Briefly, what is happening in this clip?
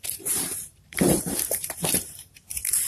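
Paper being handled: irregular rustling, crinkling and tearing sounds, busiest for the first two-thirds.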